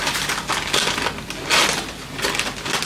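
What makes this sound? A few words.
plastic bag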